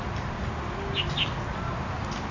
Erchong Floodway, New Taipei City - Hot summer
Basketball, Birdsong, Rode NT4+Zoom H4n